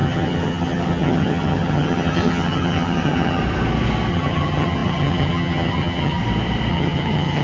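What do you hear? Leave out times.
Mitsubishi hybrid SiC VVVF inverter of a Yokohama Blue Line 4000 series subway car whining with a steadily falling pitch under electric braking as the train slows into a station, over the rumble of the car.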